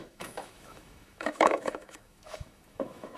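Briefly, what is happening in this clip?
Plaster dental models fitted with metal expander appliances handled and set down on a metal bench top: a series of irregular knocks and clatters.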